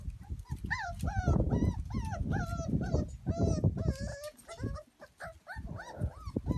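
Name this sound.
puppy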